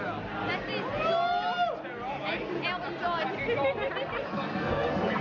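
Several people chattering loudly, their voices overlapping, with one voice rising and falling in a high slide about one and a half seconds in.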